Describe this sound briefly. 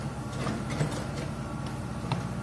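A motor running steadily at an even pitch, with a few faint clicks and taps over it.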